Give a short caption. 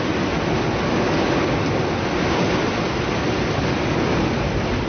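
Heavy tropical downpour, heard from inside a vehicle as a steady loud rush of rain.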